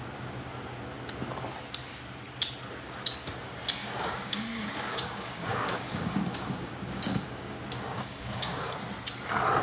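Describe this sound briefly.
Light, irregular clicks of small die-cast toy cars being handled and set down on a play mat, with some soft rustling.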